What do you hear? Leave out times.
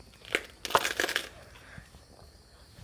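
A small metal trowel scooping a dry potting mix of sand, cow-dung powder and coir pith out of a steel pot and tipping it into a plastic pot. It scrapes against the metal and the soil crunches in several separate scoops.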